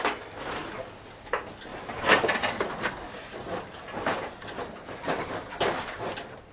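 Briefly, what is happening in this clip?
Brush, twigs and dry leaves crackling and snapping, with irregular knocks and scrapes from a rusted sheet-metal car body as it is carried and dragged through undergrowth.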